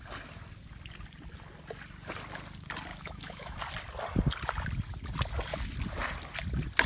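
Wind buffeting the microphone as a steady low rumble. From about halfway, irregular rustling, squelches and small splashes of bare feet and hands moving through grass and shallow muddy paddy water.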